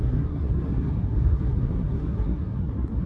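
Steady low road and engine rumble inside a moving car's cabin at highway speed.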